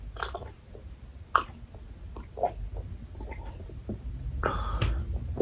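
Close-up mouth sounds of a person chewing fried fish: scattered wet clicks and smacks, with a louder breathy sound about four and a half seconds in.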